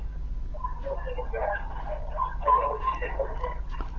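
A faint, muffled voice talking over a steady low hum, well below the level of the surrounding speech.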